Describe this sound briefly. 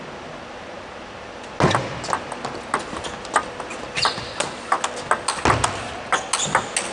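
Table tennis rally: the plastic ball clicks off the rackets and bounces on the table in quick, irregular succession.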